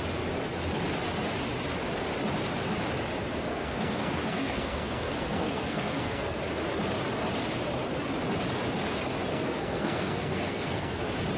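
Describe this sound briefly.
Freight train of autorack cars rolling past close by at speed: a steady, loud din of steel wheels on the rails.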